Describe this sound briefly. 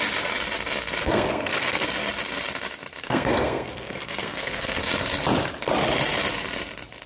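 Consumer aerial fireworks firing in a regular sequence.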